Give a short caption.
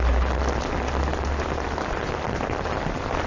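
Steady rain falling.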